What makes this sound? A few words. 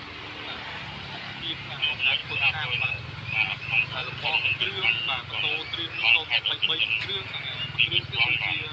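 voices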